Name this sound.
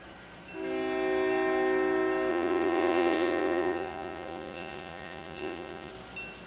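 train horn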